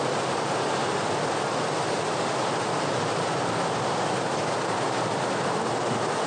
Neringos Lighthouse, Lithuania - Lighthouse
Recordist: Saso Puckovski. The recorder was placed about 20m to the right of the lighthouse on the ventilation unit. Other sounds include random tourists passing, frogs in the distance. Calm weather, light wind, sunny day. Recorded with ZOOM H2N Handy Recorder, surround mode.